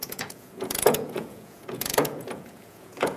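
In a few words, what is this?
torque wrench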